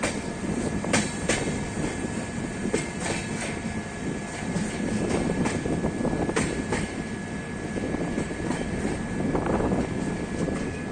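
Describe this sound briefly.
Passenger train's wheels running on the rails, heard from aboard the moving coach: a steady loud rumble with irregular clicks and clatter as the wheels cross rail joints, and a thin steady whine throughout.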